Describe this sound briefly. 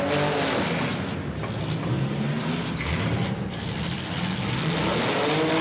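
Engines of compact demolition-derby cars revving hard. Their pitch climbs and drops over and over as the cars shove against each other.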